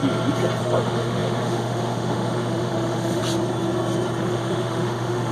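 Steady low hum with a few faint steady higher tones over a soft hiss: the background drone of a small grocery store.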